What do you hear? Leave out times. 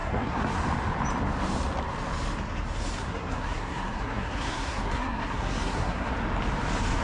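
City road traffic: vehicles passing along the street.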